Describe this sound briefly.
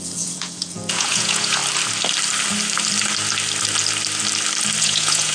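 Starch-coated chicken pieces (tatsuta-age) deep-frying in 180 °C oil in a frying pan: a dense sizzle of bubbling oil.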